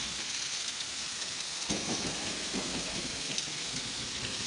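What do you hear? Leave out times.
Heavy rain falling steadily in a thunderstorm.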